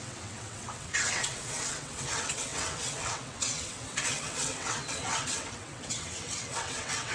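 A spoon scraping and clinking against a small cooking pan while coconut milk is stirred: an irregular run of short scrapes and taps.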